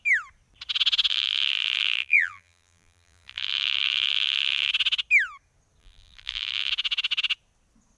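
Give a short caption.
Common iora (cipoh) calling.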